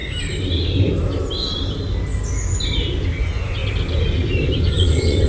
Soundscapes > Nature
A recording in a garden, in the evening at a local B&B.
animals, birds, cumbria, district, farm, filed, garden, lake, recording